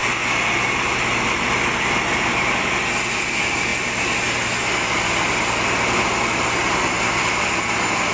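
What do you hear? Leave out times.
Sawmill headsaw machinery running steadily, a constant mechanical hum with a hiss over it and no break or change.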